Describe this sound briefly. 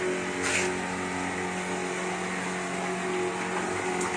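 Disinfectant sprayer's pump motor humming steadily while the wand's nozzle mists spray against a wall.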